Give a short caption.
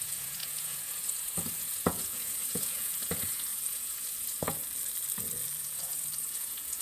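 Eggplant omelette (tortang talong) sizzling in oil in a nonstick frying pan, a steady high hiss.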